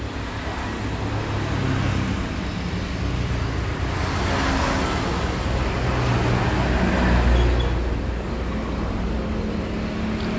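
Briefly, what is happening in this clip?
Road traffic.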